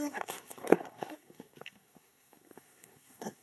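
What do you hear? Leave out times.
Baby sucking and smacking wetly on his fist.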